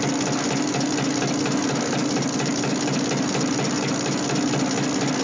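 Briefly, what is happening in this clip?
Milling machine spindle running a shell mill with a steady hum.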